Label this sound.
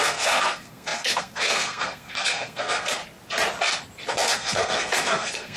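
kitten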